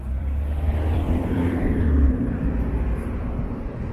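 A car passing along the street, its engine and tyre noise swelling to a peak about two seconds in and then fading.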